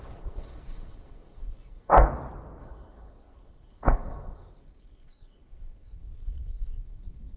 Otterburn Artillery Range - guns and skylarks
At archaeological site, overlooking valley with munitions storage bunkers. Davyshiel Commons and BSA site.